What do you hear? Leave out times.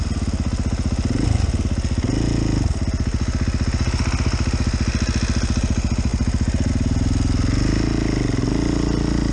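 Dirt bike engines.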